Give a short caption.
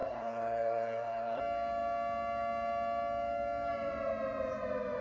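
A siren wailing.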